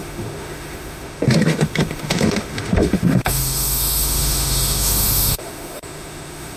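Handling noise from a freshly caught bluegill at a plastic cooler: a cluster of sharp knocks and clatters lasting about two seconds. A steady rushing noise with a low hum follows for about two seconds and cuts off suddenly, leaving a faint, steady, high-pitched insect drone.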